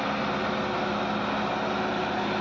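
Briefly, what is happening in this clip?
Diesel engine of an ACE pick-and-carry crane running loud and steady.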